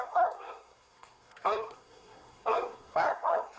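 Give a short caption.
Shih tzu barking repeatedly in sharp barks, mostly in quick runs of two or three, with short pauses between runs.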